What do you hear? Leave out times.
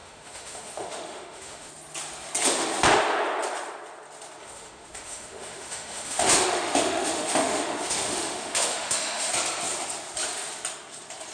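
Armoured sparring.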